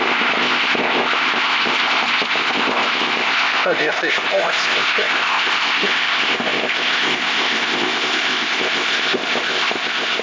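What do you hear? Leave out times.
Helicopter in cruise flight heard from inside the cockpit: a loud, steady drone of engine, rotor and airflow that holds level without a break.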